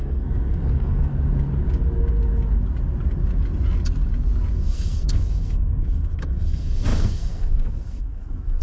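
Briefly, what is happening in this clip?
Car cabin noise while driving on a wet road: a steady low engine and tyre rumble.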